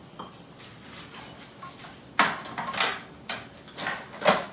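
Food processor with a plastic bowl and lid, giving about five short, sharp noisy bursts roughly half a second apart, from about two seconds in.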